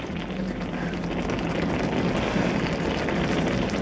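Carrot halwa with milk and condensed milk bubbling in a wide steel pan on the stove, a steady fine crackle of small popping bubbles that grows slightly louder.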